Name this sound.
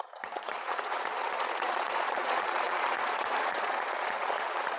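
applause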